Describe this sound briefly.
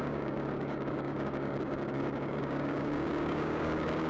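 Motorcycle engine heard on board while riding, over a rush of wind noise.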